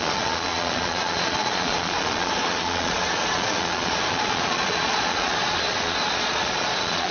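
Pet grooming stand dryer running steadily: a constant rush of blown air with a faint steady whine over it.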